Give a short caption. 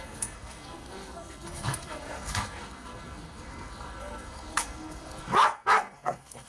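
Two dogs barking repeatedly during a game of tug with a Jolly Ball.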